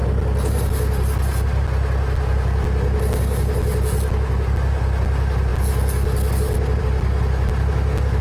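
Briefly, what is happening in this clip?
Fishing boat's engine running steadily with a low drone.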